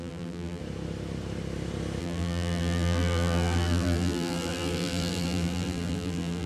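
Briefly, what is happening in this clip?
Engine of a passing motor vehicle.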